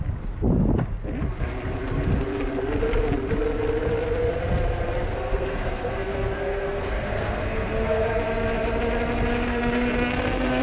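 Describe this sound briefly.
Wind rushing over an action camera's microphone on a moving bicycle.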